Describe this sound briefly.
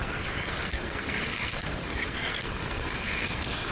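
Kayak paddle strokes: the blades of a double-bladed paddle dipping into and pulling through flat water, heard as faint, irregular small splashes and drips.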